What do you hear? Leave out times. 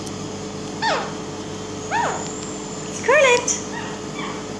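Young Indian ringneck parakeet calling.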